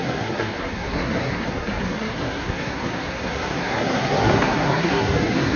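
Sea waves washing and surging against shoreline rocks, a steady wash that swells louder about four seconds in as a bigger wave comes in.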